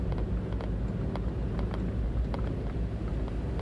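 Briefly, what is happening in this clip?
Steady low engine and road rumble from a vehicle driving in heavy traffic.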